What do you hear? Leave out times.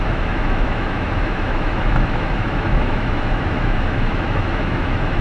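Steady road and tyre noise of a car driving, with a low engine hum.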